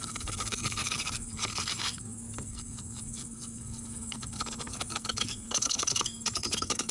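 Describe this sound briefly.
Hands scraping and rubbing over a boat deck around the mast step, feeling for soft spots.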